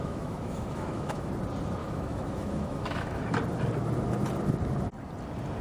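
Steady low rumbling noise with a few faint clicks and a brief drop-out about five seconds in.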